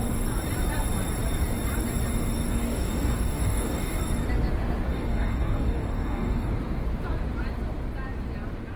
Taipei Main Station - Platform
On the platform waiting for the train, Sony PCM D50 + Soundman OKM II